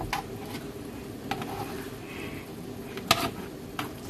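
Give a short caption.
Light scattered clicks and taps of hands wrapping bacon around stuffed jalapeño halves on a metal baking sheet.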